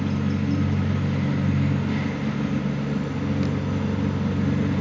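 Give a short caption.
TYM T264 compact tractor's diesel engine running steadily at about 2,800 rpm to drive a 5-foot finish mower through the PTO at 540, growing louder as the tractor comes closer.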